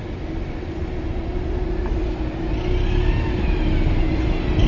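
City bus approaching and passing close by, its engine sound growing steadily louder, with a rising whine in the second half.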